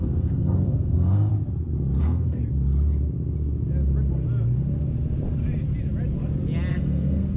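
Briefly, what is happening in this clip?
Toyota Supra Mk4's straight-six engine running at low revs as the car pulls slowly away.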